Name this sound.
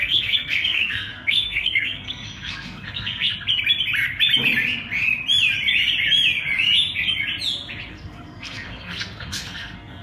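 bulbul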